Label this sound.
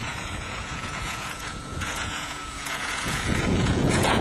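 model airplane engine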